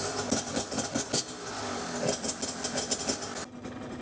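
Dirt bike engine running at uneven, surging revs, then dropping to a quieter steady idle near the end.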